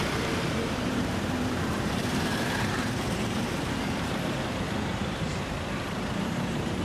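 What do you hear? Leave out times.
Steady, loud street traffic noise, with a motor vehicle's engine running close by.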